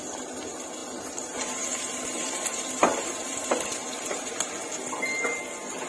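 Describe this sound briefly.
Chopped garlic and onion sizzling in hot oil in a frying pan.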